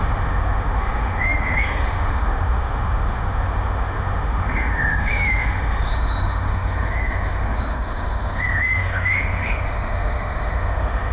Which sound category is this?
Soundscapes > Nature